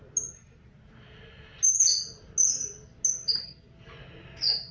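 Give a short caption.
Small bird chirping.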